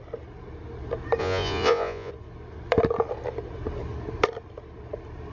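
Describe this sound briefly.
About a dozen irregular sharp taps and knocks, glass and hard plastic against one another, while a thick mango smoothie is poured from a blender jar into a glass. A low steady hum runs underneath.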